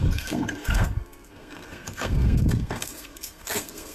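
Handling noise: a few dull thumps and light clicks, the loudest thump about two and a half seconds in.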